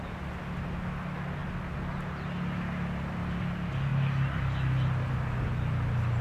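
Low, steady engine drone that drops in pitch and grows louder about halfway through, as of a motor passing close by.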